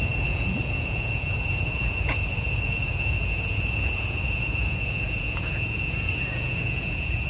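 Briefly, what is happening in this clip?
A steady, unbroken high-pitched insect drone, with a low rumble beneath it.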